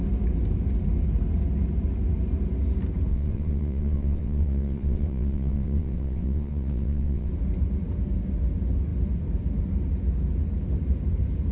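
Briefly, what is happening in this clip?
Cabin noise inside an Airbus A320-200 rolling on the ground after landing: a steady low rumble from the engines and the wheels on the pavement.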